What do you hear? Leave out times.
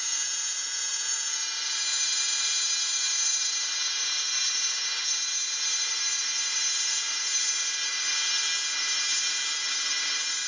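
TIG welding arc buzzing steadily while a crack in an aluminium Volkswagen 1.9 diesel cylinder head is welded up with doubled filler wire. It is an even, high buzz with hiss.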